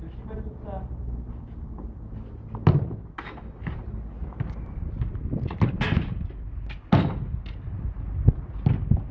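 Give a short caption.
A football being kicked.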